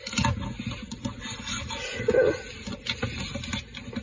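Plastic action figures handled close to the microphone: a sharp knock about half a second in, then light clicks and rubbing as the figures' limbs are moved and posed.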